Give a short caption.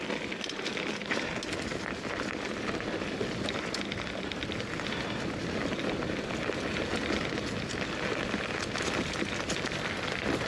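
Mountain bike riding along a dirt trail: a steady rush of tyres rolling over dirt and gravel, with frequent sharp clicks and rattles from the bike.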